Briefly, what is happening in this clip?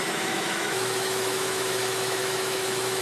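Vacuum cleaner running steadily, a constant rushing noise with a steady whine, drawing up dust as the condenser coil is brushed.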